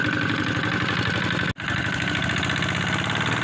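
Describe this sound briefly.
Single-cylinder Kubota ZT155 diesel of a two-wheel walking tractor running steadily at a constant speed while it pulls a loaded rice trailer through mud.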